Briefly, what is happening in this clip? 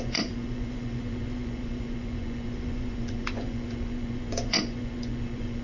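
Three sharp computer mouse clicks, each led by a few faint ticks, as dropdown items are opened and selected, over a steady low electrical hum.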